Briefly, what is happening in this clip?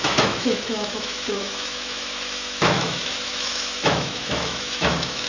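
Vegetables sizzling on a hot metal roasting tray in a gas oven, with a handful of sharp knocks and scrapes as the tray is handled on the oven rack.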